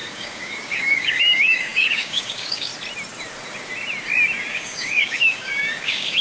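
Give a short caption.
Several small birds chirping and twittering without a break, many quick overlapping notes sliding up and down in pitch.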